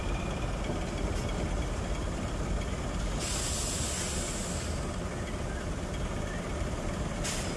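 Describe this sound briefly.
Diesel engine of a bare Scania K360IB bus chassis running steadily as the chassis is unloaded from a transport truck.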